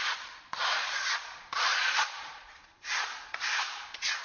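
Plastering trowel scraping pearlescent decorative plaster across a wall in about five quick strokes, each under a second long.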